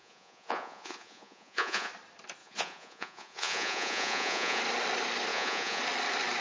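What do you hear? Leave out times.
A few short knocks.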